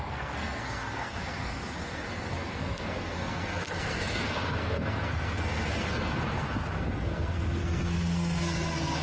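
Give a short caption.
Road traffic.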